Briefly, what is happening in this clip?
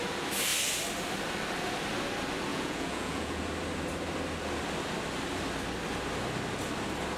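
Interior ride sound of a New Flyer XN40 Xcelsior CNG bus under way: its Cummins ISL-G inline-six natural-gas engine and ZF Ecolife transmission hum steadily.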